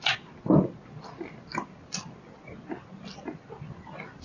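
Close-miked chewing of a mouthful of hamburger: soft wet mouth clicks and smacks, with a few sharp crackles scattered through.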